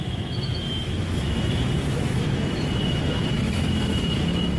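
Road traffic passing close by: a steady low rumble of engines and tyres, with a thin high tone running through it.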